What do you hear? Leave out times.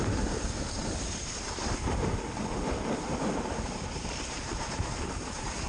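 A snowboard sliding and scraping over groomed, packed snow, with wind rushing over the camera's microphone.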